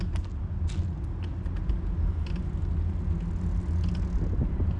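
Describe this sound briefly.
City street sound from a moving bicycle: a steady low wind rumble on the microphone over road traffic noise, with scattered light clicks.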